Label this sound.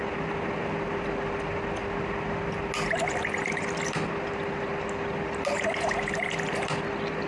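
gas bubbling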